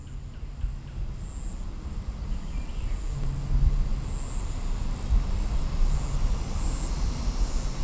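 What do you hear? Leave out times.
Woodland ambience fading in.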